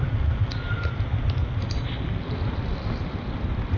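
Royal Enfield Standard 350 single-cylinder motorcycle running steadily, with wind buffeting the camera microphone as a low rumble and a few scattered clicks.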